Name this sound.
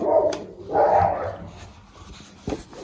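dog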